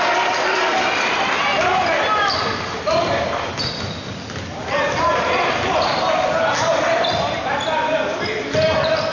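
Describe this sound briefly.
Basketball game in a large gym: a ball bouncing on the hardwood court among many overlapping voices of players and spectators, with knocks scattered throughout.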